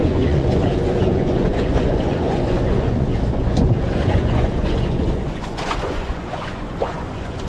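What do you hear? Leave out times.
Wind rushing over the microphone with choppy sea washing around a small outrigger boat, broken by a few light knocks.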